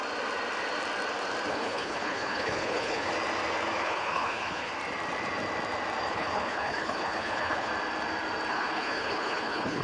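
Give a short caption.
Boeing 747's four jet engines running at low taxi power, a steady jet whine with several high tones.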